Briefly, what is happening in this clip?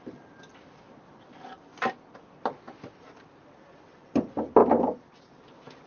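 Wooden pallet being levered apart with a long-handled pry bar: irregular sharp cracks and knocks as the slats and their nails give way.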